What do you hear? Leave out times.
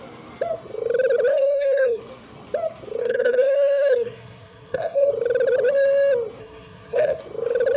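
Caged Barbary dove (burung puter) cooing over and over in breeding condition.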